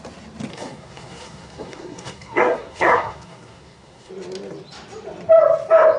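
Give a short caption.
Three-week-old Belgian Malinois puppies crying in short, high calls. The calls come in runs.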